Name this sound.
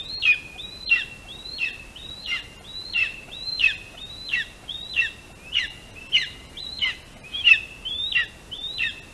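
eagle chick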